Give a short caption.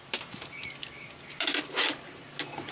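Handling noise around an opened car amplifier on a bench: a few light clicks and knocks.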